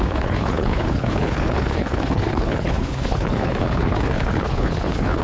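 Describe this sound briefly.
Quadcopter drone's propellers humming steadily, with wind rushing over the onboard camera's microphone.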